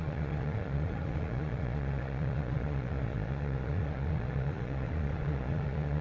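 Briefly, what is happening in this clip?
Steady low rumble of a car driving, heard from inside the cabin.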